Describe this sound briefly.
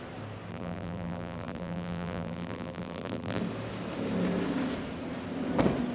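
Outboard motors of center-console boats running hard through rough inlet water, with water rush and wind on the microphone.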